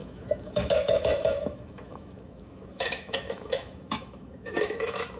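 A metal can of corn clanking several times in quick succession against the rim of a steel cooking pot as the kernels are emptied in, then a few softer scrapes of a wooden spatula stirring the thick coconut-milk mixture.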